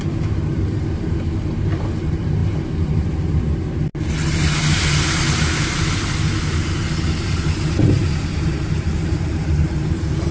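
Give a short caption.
Squash and potato pieces frying and being stirred with a spatula in a steel kadhai, over a steady hum.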